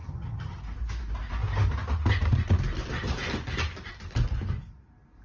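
Black Shiba Inu dashing around a tatami room, a fast patter of thudding, scrabbling paws on the mats and rug, with the dog's own noises among them. The running stops about four and a half seconds in and it goes quieter.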